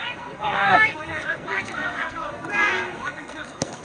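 Men's voices shouting short calls across a football pitch, several in a row, with one sharp knock near the end.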